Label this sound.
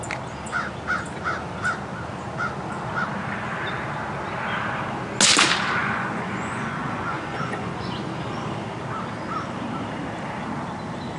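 rifle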